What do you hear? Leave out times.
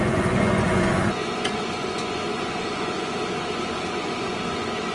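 Steady machine hum with several fixed tones over a low rumble.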